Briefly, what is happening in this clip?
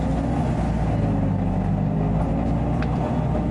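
Volvo B9TL double-decker bus on the move, heard from the upper deck: engine drone under the loud, hoover-like whine of its cooling fan, the pitch drifting slowly up and down.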